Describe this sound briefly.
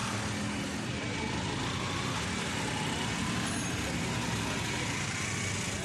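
Street traffic noise with people talking in the background, and a faint high beep repeating evenly through most of it.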